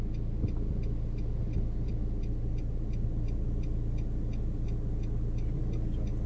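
Car engine and tyre noise heard from inside the cabin while driving: a steady low rumble, with a faint regular ticking about three to four times a second.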